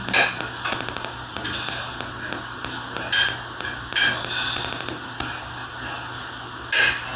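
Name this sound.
utensils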